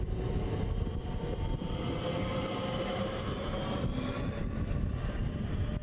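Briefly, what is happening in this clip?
Class 465 Networker third-rail electric multiple unit moving along the platform and away, with the whine of its traction motors in several tones that glide in pitch over the steady rumble of its wheels on the rails.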